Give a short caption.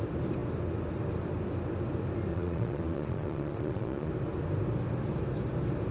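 Steady low hum inside a parked truck's cab, its engine idling and air conditioning running, with a few faint ticks as food wrappers and a condiment sachet are handled.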